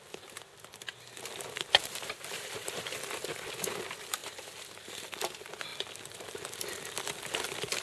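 Loose dry dirt and small stones scraping and crunching as a person slides down a steep, crumbling sandy slope on his backside, with scattered clicks of falling debris. There is one louder knock about one and a half seconds in.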